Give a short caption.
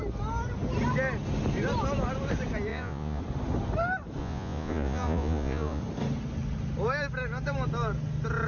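Semi-truck diesel engine running steadily at cruise, heard from inside the cab, with people yelling "eh" again and again out of the window.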